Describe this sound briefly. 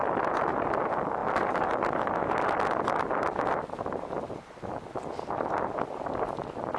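Wind rushing and buffeting over the camera microphone.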